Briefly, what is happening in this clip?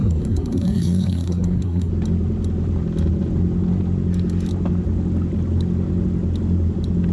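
Yamaha WaveRunner FX HO jet ski's engine idling steadily with a low rumble, with scattered light clicks over it.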